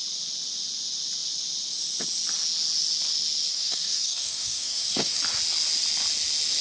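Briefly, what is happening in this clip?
Timber rattlesnake rattling.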